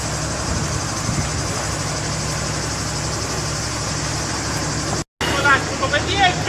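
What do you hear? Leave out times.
Engine of a farm crop-sprayer rig running steadily while it pumps water onto a scrub fire.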